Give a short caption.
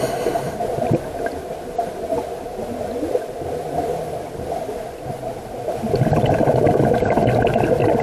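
Scuba diver breathing through a regulator underwater.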